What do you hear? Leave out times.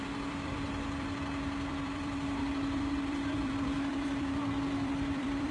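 A vehicle engine idling.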